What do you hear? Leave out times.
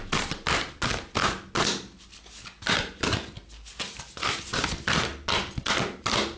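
A deck of tarot cards being shuffled by hand.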